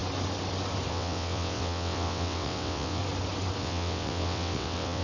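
A boat's motor running steadily, heard as a constant low hum under a steady rushing noise of wind and water.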